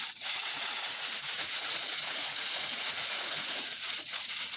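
Continuous rustling and crinkling noise from items and packaging being handled, an even hiss that wavers irregularly with no clear strokes.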